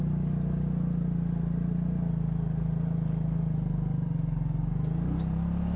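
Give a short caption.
Suzuki King Quad 300 quad bike's single-cylinder four-stroke engine pulling in four-wheel drive through a rocky creek crossing.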